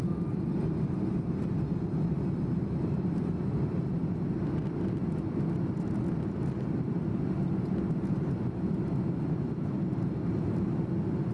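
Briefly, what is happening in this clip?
Steady low cabin rumble of an Airbus A330-300's Rolls-Royce Trent 700 engines at taxi power, heard from inside the cabin over the wing.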